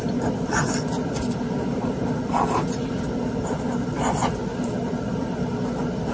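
Fine-tip ink pen scratching on paper in short, quick strokes as small numbers are written, with a steady low hum beneath.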